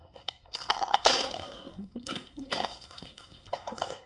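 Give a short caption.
Pomeranian playing with an orange plastic ball on a tiled floor.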